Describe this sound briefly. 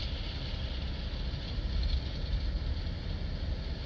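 John Deere tractor's diesel engine running steadily under load as it pulls a planter across the field, a continuous low rumble.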